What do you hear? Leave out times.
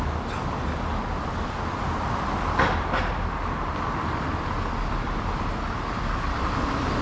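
Steady low rumble of a moving vehicle.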